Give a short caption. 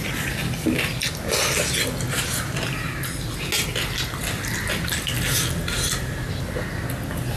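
Close-miked chewing and wet mouth sounds of a person eating rice and curry by hand, with scattered small clicks and smacks.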